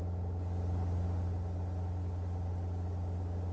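Robinson R22 helicopter in a hover, heard from inside the cabin: the engine and rotors make a steady low drone.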